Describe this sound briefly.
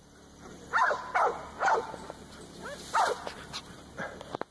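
A dog barking.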